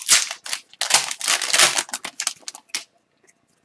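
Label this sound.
card pack wrapper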